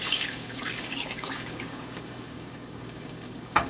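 Water poured from a glass into a slow cooker, splashing onto raw oxtails in the pot; loudest in the first second and tapering off as the pour ends. Two short knocks near the end.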